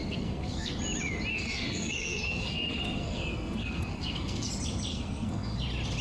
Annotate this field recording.
little pond in the forest, spring, this area is called Ton (clay), from former clay mining. evening birds, party sound, planes and cars in the distance. i remember this place to be more quiet. this memory may be wrong.